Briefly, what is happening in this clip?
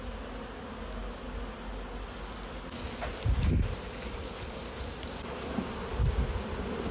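Honeybees humming steadily over the open frames of a hive.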